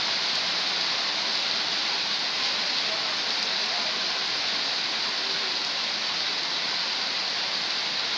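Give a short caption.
Heavy rain falling on a wet paved road: a steady, dense hiss.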